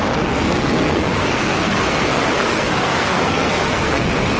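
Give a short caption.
Freefall wind blasting the camera microphone during a skydive, loud and steady.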